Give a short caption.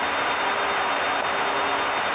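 Steady ambient noise on a parked Boeing 767-300ER's flight deck.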